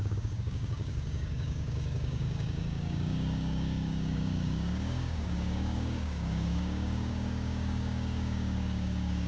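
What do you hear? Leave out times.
Yamaha Wolverine X4 side-by-side's engine running under load while stuck in deep mud.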